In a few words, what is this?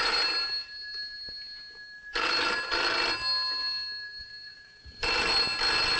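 telephone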